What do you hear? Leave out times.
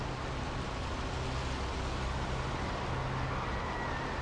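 Steady outdoor ambient noise: a low, uneven rumble with a hiss over it, unchanging through the stretch.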